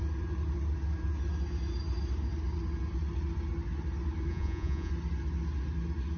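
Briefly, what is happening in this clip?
A Union Pacific freight train's lead diesel locomotive sounds its horn for the grade crossing: two long blasts.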